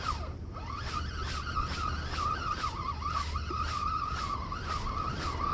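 Spinning reel being cranked steadily to bring in hooked fish, a wavering squeaky whine with light ticking about three times a second, over a low rumble of wind and surf.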